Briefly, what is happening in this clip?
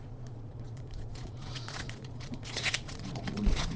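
Trading-card pack wrapper being torn open and crinkled by hand, in a series of short rips and rustles.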